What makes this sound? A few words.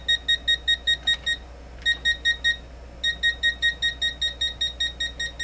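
multimeter beeper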